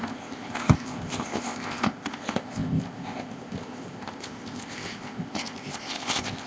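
A cardboard product box being handled and opened, with scattered scrapes, rustles and light taps of cardboard and plastic wrapping over a faint steady low hum.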